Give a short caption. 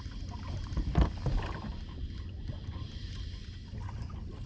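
Spinning reel being wound against the pull of a hooked fish, over steady low wind and water noise around a small boat.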